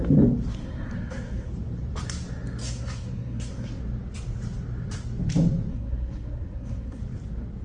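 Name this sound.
room tone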